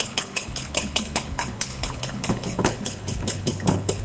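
Metal fork beating eggs in a ceramic bowl, clicking against the bowl in a fast, even rhythm of about five strokes a second.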